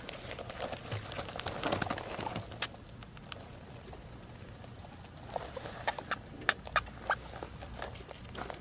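A group of rats feeding in a cage, crunching food with many small, quick clicks and scrabbles. A few short squeaks come in the second half.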